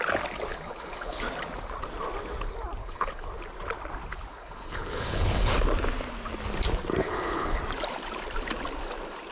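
Small waves lapping and gurgling against shoreline rocks, with scattered light clicks from a spinning rod and reel being worked. A louder rush about five and a half seconds in.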